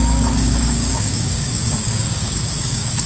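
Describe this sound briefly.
A steady low engine drone running throughout, with a constant thin high tone above it.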